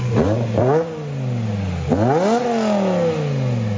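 Car engine revving: two quick blips in the first second, then a longer rev that climbs for about half a second and slowly winds back down.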